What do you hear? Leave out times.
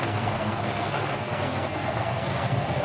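Monster truck engines running and revving.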